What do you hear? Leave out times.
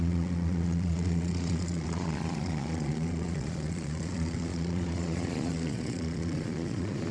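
A procession of cruiser motorcycles, with a few cars among them, riding past one after another, their engines running.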